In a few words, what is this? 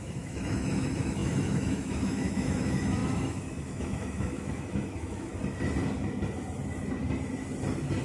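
ground power unit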